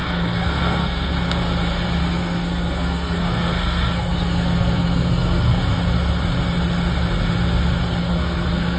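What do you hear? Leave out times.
Hot air rework station blowing steadily onto a phone logic board: an even rush of air with a constant low hum from its blower, while the solder under the BGA chips is heated to free them.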